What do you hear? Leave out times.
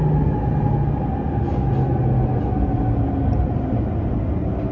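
JR East E531 series electric train heard from inside the car as it slows for a station stop. The traction motors' whine falls steadily in pitch under braking, over the continuous rumble of wheels on rail.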